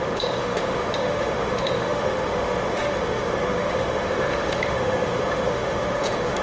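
Pliers clicking lightly against the metal hub and nut of an RC buggy's wheel hub assembly, a handful of small ticks spread across several seconds, over a steady low background hum.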